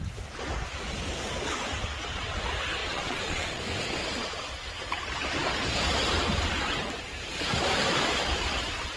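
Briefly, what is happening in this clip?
Small sea waves breaking and washing up on a rocky, sandy shore.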